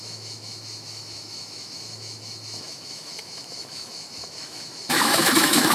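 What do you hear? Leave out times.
Insects chirring steadily in a high band.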